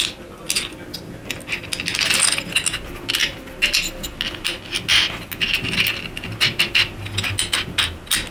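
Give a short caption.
Small metal hardware, bolts, washers and wing nuts, clinking and tapping as they are handled and fitted to a wooden chisel-sharpening jig, in a scatter of sharp clicks.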